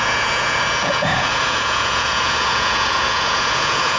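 Handheld electric heat gun running: the steady rushing blow of its fan with a faint motor whine, aimed at a vinyl decal to soften its adhesive.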